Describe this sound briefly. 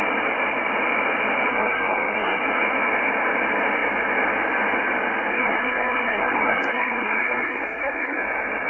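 Shortwave static from a Yaesu FTdx10 transceiver's speaker, tuned in upper sideband to an aeronautical channel near 17.946 MHz. It is a steady hiss, cut off sharply above about 3 kHz by the sideband filter, with no clear voice coming through.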